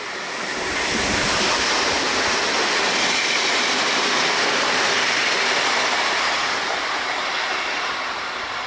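Red DB electric multiple-unit passenger train passing close by on the rails. Its rolling noise swells with a low rumble about a second in, is loudest in the middle, then slowly fades as the train moves away.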